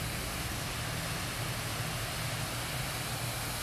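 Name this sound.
fountain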